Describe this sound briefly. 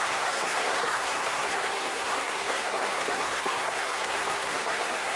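Field recording of rain falling on pavement: a steady, dense patter with trickling water, like plant pots filling up. It plays with little low end, while an equalizer trims its upper mids by a couple of decibels.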